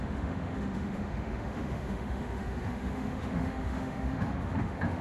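A heavy engine running with a steady low rumble and hum, with two sharp knocks near the end.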